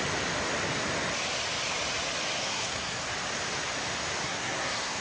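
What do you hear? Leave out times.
Zealand Falls, a mountain stream cascading over rock ledges, rushing steadily.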